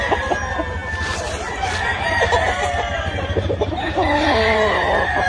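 Gamefowl roosters crowing and chickens clucking, several birds calling over one another, with a longer crow about three and a half seconds in.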